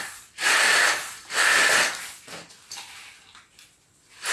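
Curtains being pulled and taken down: three rustling swishes about a second apart, each under a second long.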